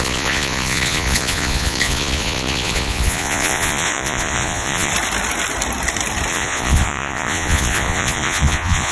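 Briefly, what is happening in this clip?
Wind gusting on the microphone, over the faint running of a 16mm-scale model locomotive and wagons on garden-railway track.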